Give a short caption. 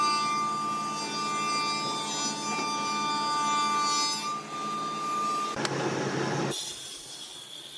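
Workshop woodworking machinery: a thickness planer running steadily as it cuts hardwood blocks.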